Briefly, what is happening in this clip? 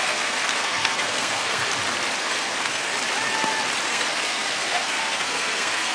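Large arena crowd applauding after a figure-skating program: dense, even clapping that holds steady with no break.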